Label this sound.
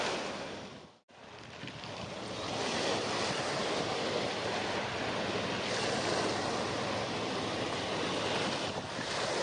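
wind and waves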